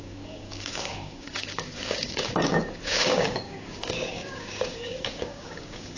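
Small hard biscuits poured from a plastic tub into a small glass jar: a sharp clack of the containers being handled, then a short rustling rattle as the pieces tumble in, followed by light clinks.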